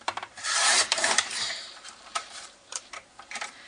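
Blade head of a Fiskars sliding paper trimmer drawn along its rail, cutting through a sheet of cardstock: a scraping hiss about a second long, with a few light clicks before and after.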